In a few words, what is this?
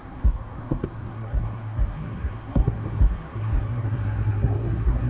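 hum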